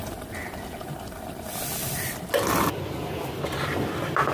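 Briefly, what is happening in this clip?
Metal spoon stirring and scraping in a cooking pan.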